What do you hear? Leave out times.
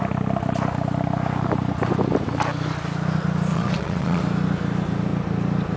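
1992 Mazda RX-7 FD3S's twin-turbo rotary engine heard through its Kakimoto exhaust, idling.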